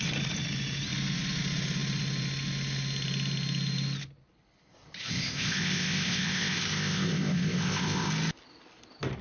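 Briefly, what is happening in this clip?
DeWalt cordless drill running under load as it drills into the steel studs pinning the old handle into the spade's socket.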